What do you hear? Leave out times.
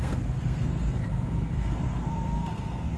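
Tuk-tuk's motorcycle engine running steadily with a low rumble, and a few sharp clicks over it. The sound eases a little.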